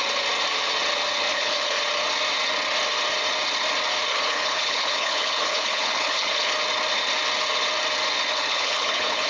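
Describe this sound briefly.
Mini lathe running with its leadscrew turning.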